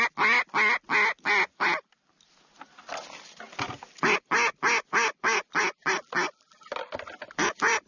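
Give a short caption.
Mallard duck call blown by a hunter.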